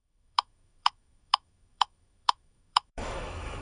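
Six sharp, evenly spaced ticks, about two a second, over dead silence where the room sound has been cut out.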